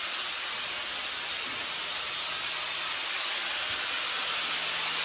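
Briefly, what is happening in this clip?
Electric angle grinder running against the edge of a steel plate table top, a steady gritty hiss with a faint low rumble that comes and goes. The grinder is rounding over and deburring the plate's razor-sharp edges.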